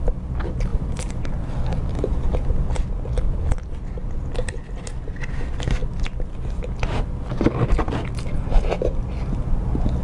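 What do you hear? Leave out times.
Close-miked eating of a soft chocolate box cake: mouth and chewing sounds, with a plastic fork scraping and tapping in a plastic box, making many sharp little clicks.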